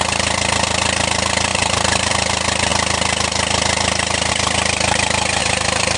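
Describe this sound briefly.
Case farm tractor engine running at idle just after starting.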